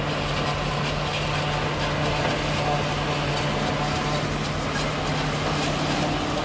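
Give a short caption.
A 90 hp Sonalika tractor's diesel engine runs under steady load, powering a DEP Celikel two-row silage harvester that chops the standing crop and blows it out through its spout. It is a continuous mechanical drone with a steady hum, growing gradually louder.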